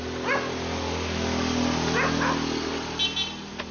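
A motor vehicle's engine passes close by, growing louder to a peak about two seconds in and then fading. A dog barks a few times over it.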